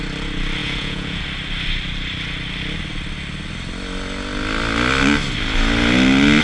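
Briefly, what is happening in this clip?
Husqvarna TC250 single-cylinder four-stroke motocross engine under way, its note climbing and falling as the throttle is opened and shut.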